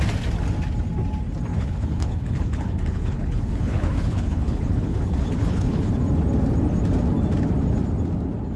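Loud low rumble inside a jet airliner's cabin as the plane lands, building to a peak and easing off near the end as it slows on the runway.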